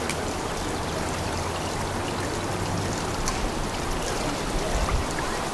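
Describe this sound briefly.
A small woodland stream trickling steadily.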